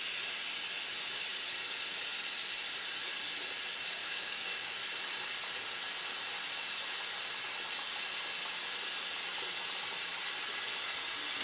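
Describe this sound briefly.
Hot water tap running steadily into a bathroom sink, an even hiss.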